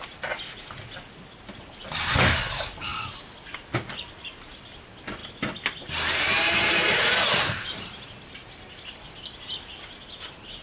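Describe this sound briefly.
Cordless drill-driver working at a corrugated sheet-metal wall: several short bursts and sharp knocks.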